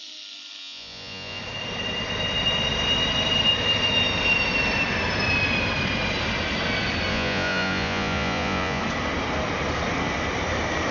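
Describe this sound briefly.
DB Class 218 diesel-hydraulic locomotives in double traction with a passenger train at a station.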